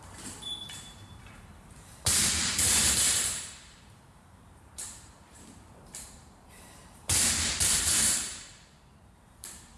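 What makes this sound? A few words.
barbell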